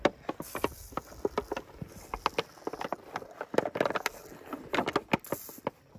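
African elephant calf sucking milk from a bottle held to its mouth: a rapid, irregular run of clicking sucks and swallows, with a few short hissing bursts.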